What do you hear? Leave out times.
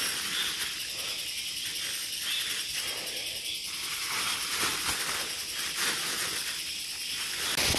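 Insects chirring steadily in a high-pitched chorus throughout.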